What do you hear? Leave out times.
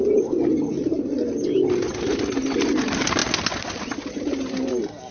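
A flock of domestic fancy pigeons cooing continuously, many low coos overlapping without a break.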